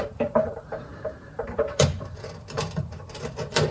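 Irregular clunks and light knocks of a loosened oil pan being wiggled and worked down from under the engine, metal knocking against metal. The pan is hung up, caught on the oil pickup. The two loudest knocks come about two seconds in and near the end.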